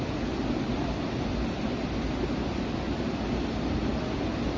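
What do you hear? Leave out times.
Waterfall rushing steadily as it plunges into a rocky pool.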